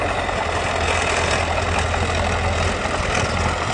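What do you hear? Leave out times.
A dump truck's diesel engine runs with a steady high whine as the bed tips and unloads soil.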